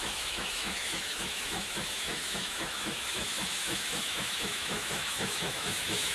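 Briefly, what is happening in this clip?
Steam locomotive 35028 Clan Line, a three-cylinder rebuilt Merchant Navy class Pacific, passes close while working a train, its open cylinder drain cocks hissing over a rhythmic exhaust beat.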